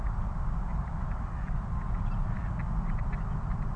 Moorlinse, Berlin Buch - near the pond, ambience
07:19 Moorlinse, Berlin Buch
Deutschland, December 2020